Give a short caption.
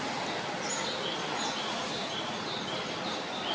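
Outdoor ambience: a steady hiss with short, high bird chirps scattered throughout.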